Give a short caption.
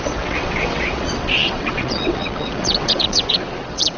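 Steady rush of flowing shallow water.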